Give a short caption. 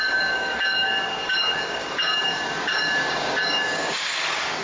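Kansas City Southern freight train rolling steadily, with several steady high-pitched ringing tones held over the running noise.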